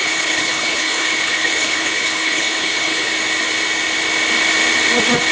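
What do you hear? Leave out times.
Bee vacuum running steadily with its hose nozzle held against a honey bee comb, sucking the bees off.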